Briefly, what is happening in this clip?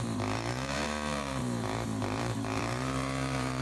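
Small pit bike engine revved up and down several times.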